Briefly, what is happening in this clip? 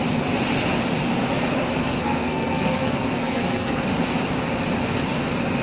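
Steady drone of background machinery with a low hum and a thin high whine, unchanging in level; a few faint metallic ticks from a screwdriver tightening the screws of a grease pump's air-motor housing.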